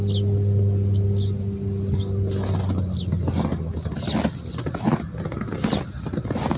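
Footsteps crunching on a snow-dusted sidewalk, starting about two and a half seconds in, with a few short, high bird chirps. Before the steps begin, a steady low hum.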